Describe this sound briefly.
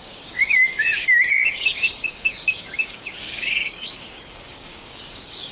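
Wild birds singing and calling.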